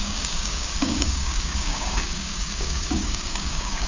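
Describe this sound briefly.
Food sizzling steadily in a frying pan on a gas stove, while a metal ladle stirs and scrapes in a pot.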